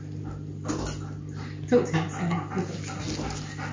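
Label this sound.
dog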